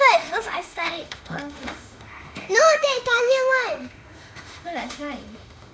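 Children's voices: short exclamations and talk, with one drawn-out vocal sound lasting about a second, about three seconds in.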